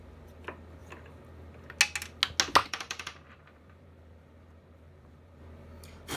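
A quick run of sharp clicks and knocks about two seconds in, then three single clicks near the end, as metal pen-kit parts are pressed together between the plywood pads of a lathe. A low steady hum lies underneath.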